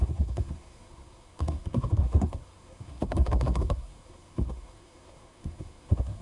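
Typing on a computer keyboard: several quick runs of keystrokes, with short pauses between them.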